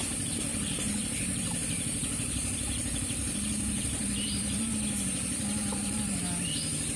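Outdoor rural ambience: a steady high-pitched hiss with a few short bird chirps and a faint, wavering low hum.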